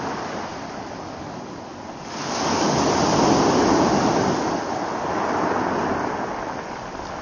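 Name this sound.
ocean waves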